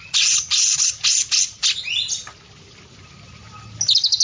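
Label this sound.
songbird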